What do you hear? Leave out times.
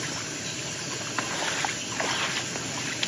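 Rustling and light, irregular crackles of footsteps through long grass and undergrowth, coming closer.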